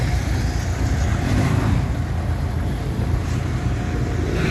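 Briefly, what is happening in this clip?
Cars running at low speed on an iced-over street: a steady low engine rumble.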